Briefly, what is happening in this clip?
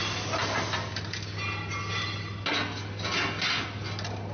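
Flux-cored arc welding.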